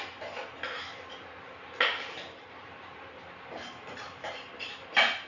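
Metal spoon scraping and clinking against a metal saucepan while thick chicken curry is stirred, in irregular strokes. The loudest knocks come about one and a half seconds in and about four and a half seconds in.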